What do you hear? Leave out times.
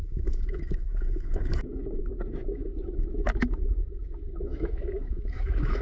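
Muffled underwater sound from a GoPro held beneath a swimming pool's surface: a dull, steady low rumble with bubbling and gurgling from swimmers breathing out, and three brief stretches of brighter bubble hiss.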